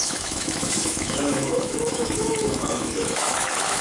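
Chicken curry gravy bubbling as it simmers in a pan, a dense run of small pops and gurgles.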